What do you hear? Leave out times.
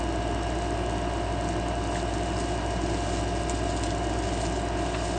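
Steady low mechanical hum with a faint constant whine above it, unchanging, as from a running room appliance.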